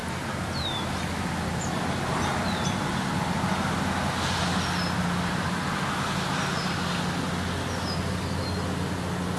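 Steady low mechanical hum, like a motor running, with a few short high bird chirps over it.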